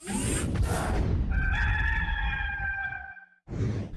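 A whoosh, then a rooster crowing once in one long call starting about one and a half seconds in.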